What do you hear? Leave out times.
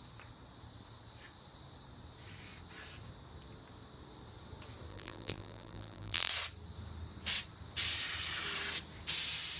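Compressed-air paint spray gun hissing in trigger pulls.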